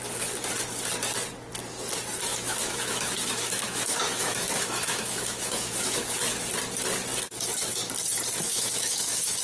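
A whisk beating whipped topping into half-set strawberry jello in a stainless steel pot: rapid, continuous scraping and clinking of the wires against the pot. There is a short lull early on, and the whisking is loudest in the last couple of seconds.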